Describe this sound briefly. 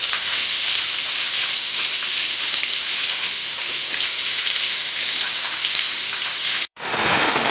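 Steady monsoon rain falling on wet concrete paving and garden plants.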